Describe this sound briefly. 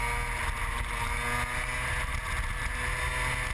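Yamaha TZ250 two-stroke racing engine of a superkart at race speed, heard on board, its pitch drifting gently up and down with throttle and revs.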